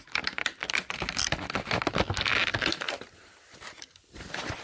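Hands handling clear plastic toy packaging: quick irregular clicks, taps and crinkles, with a short pause a little before three and a half seconds in before the clicking starts again.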